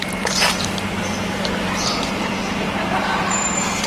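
A cat eating dry cat food, a few short crunches in the first second, over a steady low hum.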